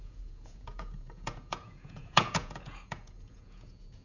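Plastic clicks and knocks of a camera battery being handled and pushed into a wall-plugged battery charger: a run of short clicks, the loudest a little past halfway.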